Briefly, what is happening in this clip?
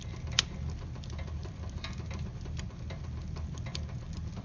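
Wood fire burning in a fireplace, crackling with irregular sharp pops, a few of them much louder, over a steady low rumble.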